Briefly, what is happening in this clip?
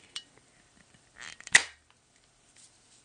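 Close-miked drinking from a clear glass hammer-shaped bottle: liquid sloshing and trickling through the glass handle.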